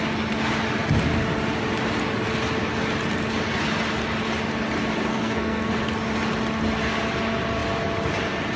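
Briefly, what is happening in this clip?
Fully automatic horizontal hydraulic cardboard baler running: a steady machine hum of several held tones over even mechanical noise.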